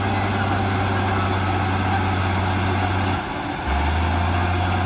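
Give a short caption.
Bulldozer's diesel engine running hard.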